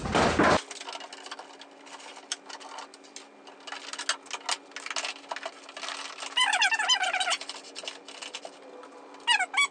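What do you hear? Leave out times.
A cable being handled and fed down through a router table.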